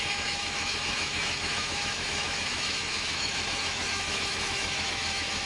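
Sawmill bandsaw running steadily, its band blade cutting through a stack of teak boards with an even, unbroken hiss of sawing.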